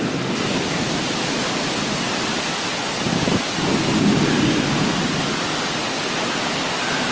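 Thunderstorm sounds: a steady hiss, with a low rumble of thunder that swells about three seconds in and fades away after about five.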